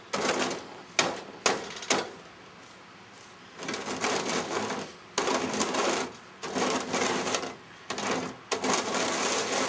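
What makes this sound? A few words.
knocking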